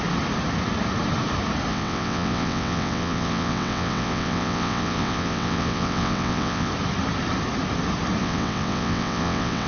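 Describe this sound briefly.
Munzur River whitewater rapids rushing over and around a boulder: a steady, unbroken wash of water noise.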